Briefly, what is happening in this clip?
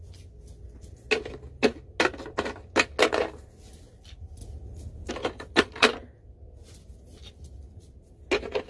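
Irregular clusters of sharp taps and clicks over a low steady hum.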